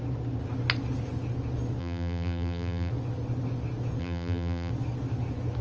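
Steady low hum of the room, with a single sharp click about a second in and faint small handling noises.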